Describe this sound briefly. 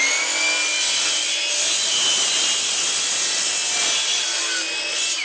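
Electric miter saw.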